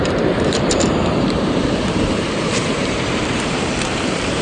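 Steady rushing of a high, snowmelt-swollen river running past the bank, with a few faint light ticks in the first second or so.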